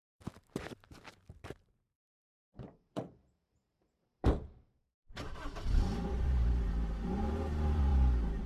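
A few clicks and knocks, then a single heavy thump, then a car engine starts and runs for about four seconds, rising and falling in pitch as it revs, before fading away.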